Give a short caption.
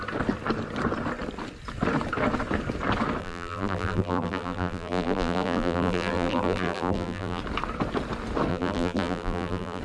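Wind buffeting the microphone over a continuous rattle of tyres and frame jolting across a rough, bumpy trail during a fast ride.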